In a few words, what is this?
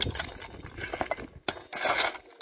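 hard objects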